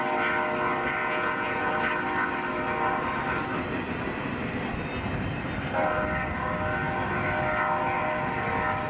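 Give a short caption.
Double-stack intermodal freight cars rolling past, wheels rumbling and clacking on the rails.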